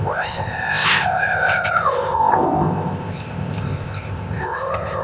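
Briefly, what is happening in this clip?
Domestic cats meowing.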